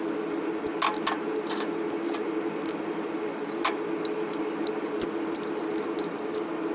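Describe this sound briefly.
Small steel parts, square-tube pieces and nuts and washers, clinking and tapping against each other and a steel workbench as they are handled, in irregular sharp clicks with several louder clanks.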